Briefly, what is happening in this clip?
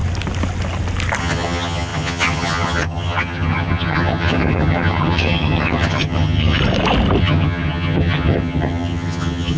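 Kayak paddle strokes, the blades dipping and splashing in muddy floodwater with irregular sharp splashes and knocks, over a steady low rumble.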